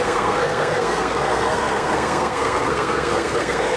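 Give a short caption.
Steady whirring machine noise from an oven running while the pizza crepe bakes.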